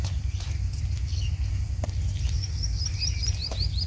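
Rural outdoor ambience with a steady low rumble; in the second half a small bird gives a quick run of short high chirps, about seven a second.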